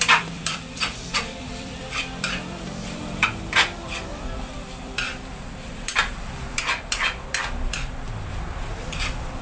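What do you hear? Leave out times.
Metal spatula scraping and clacking against a frying pan in irregular strokes as bitter gourd with carrots, fish and egg is stir-fried, over the sizzle of the food.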